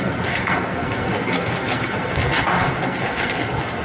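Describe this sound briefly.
Plastic packaging bag crinkling as it is handled to unwrap a monitor's base stand.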